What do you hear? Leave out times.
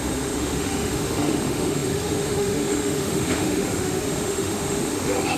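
Steady, loud industrial machinery rumble with a constant hum, with a few brief faint high-pitched squeals or distant voices over it.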